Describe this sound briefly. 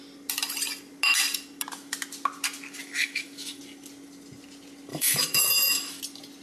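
Metal fork clinking and scraping against a ceramic bowl and an open tuna can while mixing tuna.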